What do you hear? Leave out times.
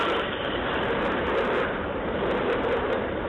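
Container wagons of a freight train rolling past close by: a loud, steady rumble of steel wheels on the rails.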